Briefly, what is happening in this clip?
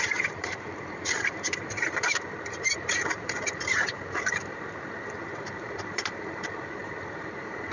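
A spoon scraping and clicking against a cooking pot while stirring a thick chicken and soya chunk curry, over a steady hiss.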